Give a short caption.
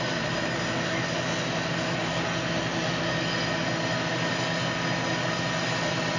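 A steady engine drone, like a vehicle idling, holding one constant pitch with a low hum under it.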